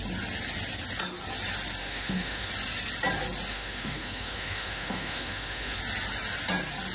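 Mutton and potato pieces sizzling as they fry in a karahi (wok), stirred with a metal ladle that scrapes and clinks against the pan about every two seconds.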